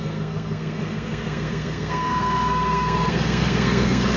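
2007 Dodge Ram 1500's 5.7-litre Hemi V8 running with the transmission in drive and four-wheel drive selected; the engine sound grows louder about two seconds in. A steady beep-like tone sounds for about a second in the middle.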